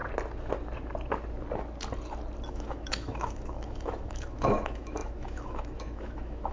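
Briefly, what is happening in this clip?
Close-miked eating: chewing and biting with many small wet clicks and smacks.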